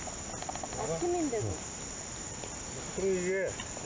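Steady, high-pitched chorus of crickets. A person's voice is heard briefly twice over it, about a second in and again near the end.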